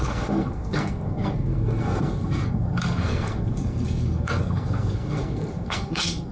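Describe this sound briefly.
A plastic spatula tossing cooked penne and pesto in a plastic bowl: soft wet stirring with irregular clicks and knocks against the bowl.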